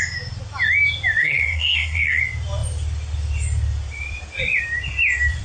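Pale-breasted thrush (sabiá-barranco) singing: a string of short whistled phrases, each a quick up-and-down slur. There is a brief pause about midway before the phrases resume.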